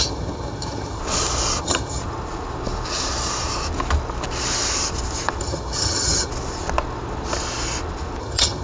Sound effects > Objects / House appliances
OBJWrite-Blue Snowball Microphone, MCU Highlighter, Cap Off, Highlight, Cap On Nicholas Judy TDC
A highlighter cap off, highlighting and cap on.
off, Blue-Snowball, cap, Blue-brand, foley, highlight, highlighter